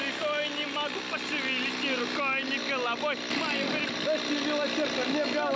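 A two-stroke chainsaw idling steadily, held after cutting a fallen pine log into rounds, with voices talking over it.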